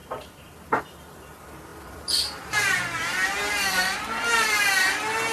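Two light taps as granules are funnelled into a plastic syringe tube. Then, about two and a half seconds in, a loud droning hum starts and holds, its pitch wavering up and down in a regular wobble.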